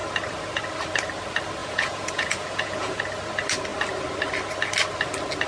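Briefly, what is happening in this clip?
Small plastic parts of a radio-controlled toy car's steering unit clicking and tapping irregularly as they are handled and pushed back into place.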